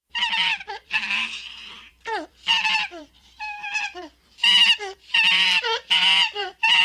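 An animal calling over and over: short, pitched calls, a few sliding steeply down in pitch, with four loud calls in a row in the second half.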